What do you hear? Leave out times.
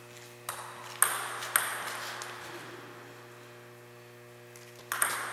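Table tennis ball clicking off rubber paddles and the tabletop.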